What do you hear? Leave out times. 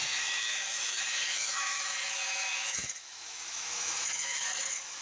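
Bosch GWS 060 angle grinder running with its disc ground into a steel angle bar: a loud, steady high-pitched whine and grinding noise.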